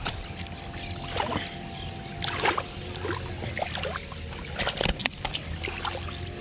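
Irregular splashing of water with scattered clicks and knocks as a hooked carp is brought in to the riverbank, over a faint steady hum.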